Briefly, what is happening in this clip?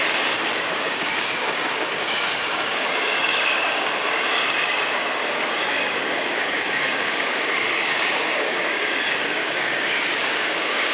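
Intermodal freight train's double-stack well cars and trailer flatcars rolling past: a steady rumble and rattle of steel wheels on the rails, with a faint, wavering high squeal of wheels against rail.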